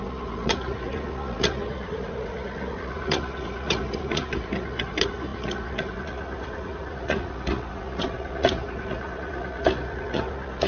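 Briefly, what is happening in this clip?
Old Ford farm tractor engine idling steadily, running after years of sitting. Irregular sharp clicks and knocks sound over it.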